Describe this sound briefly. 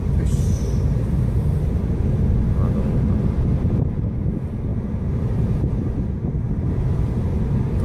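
A car driving along an unpaved dirt road, heard from inside the cabin.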